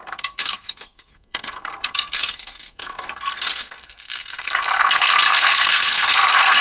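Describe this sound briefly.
Glass marbles clicking against each other in a hand and a mesh net bag.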